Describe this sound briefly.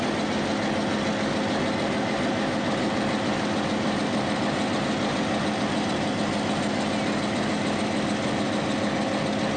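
Close-up of a Sri Lanka Railways Class M10 diesel-electric locomotive's engine running steadily at idle, a loud even hum with a constant low drone.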